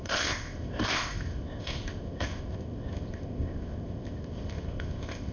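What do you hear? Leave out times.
Belgian Malinois chewing a beef rib bone: irregular cracks and crunches.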